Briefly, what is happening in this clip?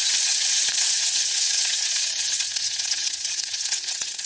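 Butter sizzling as it melts and foams in a hot nonstick saucepan.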